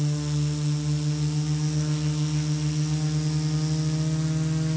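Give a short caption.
Alien 680 multirotor drone's electric motors and propellers droning steadily, heard up close from its own camera.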